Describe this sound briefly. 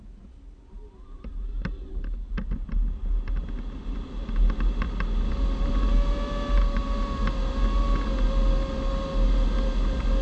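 Airflow rushing over a G103 Twin Astir glider's canopy, heard in the cockpit as a steady noise with a low rumble.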